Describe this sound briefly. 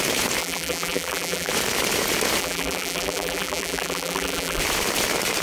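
Steady rain falling, a dense, even patter of raindrops on a surface.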